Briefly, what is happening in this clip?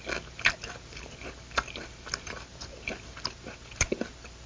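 Close-miked chewing of raw yellow stingray wing sashimi.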